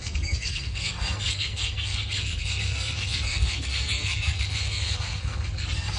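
Many birds chirping over a steady low rumble.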